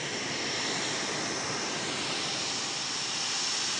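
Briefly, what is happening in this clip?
Jet engines of NASA's Shuttle Training Aircraft, a modified Gulfstream II business jet, running: a steady rush of engine and air noise with a faint high whine over it.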